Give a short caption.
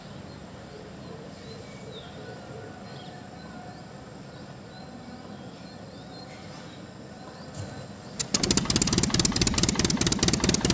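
Low steady background noise.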